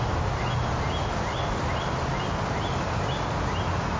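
A songbird calling a run of about eight short, repeated two-pitched notes, roughly two a second, stopping a little before the end, over a steady low outdoor rumble.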